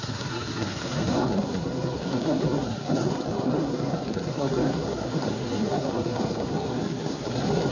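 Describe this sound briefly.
A motorbike engine running while riding along a street, with road noise.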